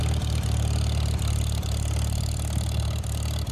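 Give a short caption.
1953 Farmall Super M's four-cylinder engine running steadily as the tractor drives along, heard close to its upright exhaust stack.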